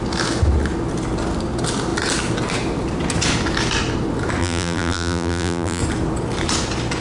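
Irregular crisp crunches of a Shiba Inu and a baby biting and chewing strawberry wafers.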